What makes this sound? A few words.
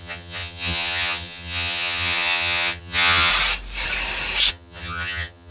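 hairspray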